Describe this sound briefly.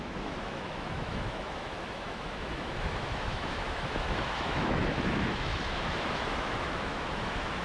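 Steady rushing of the Skógá river's falling and flowing water.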